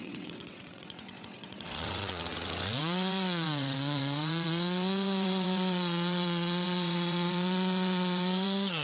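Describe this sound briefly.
Stihl MS 362 C two-stroke chainsaw making felling cuts at the base of a spruce. It runs in five bursts at full throttle.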